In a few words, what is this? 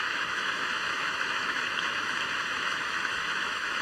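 audience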